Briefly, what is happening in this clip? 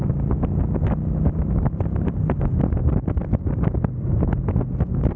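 Kawasaki Vulcan 900 V-twin motorcycle engine pulling under acceleration, heavily buffeted by wind blasting the camera's microphone.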